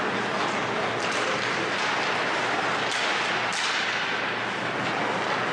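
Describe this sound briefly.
Ice hockey play heard over a steady arena hiss.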